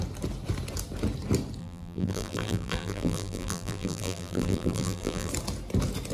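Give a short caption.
Wire balloon whisk working stiff butter-cookie dough in a stainless steel bowl: irregular clicks, taps and scrapes of the wires against the metal bowl.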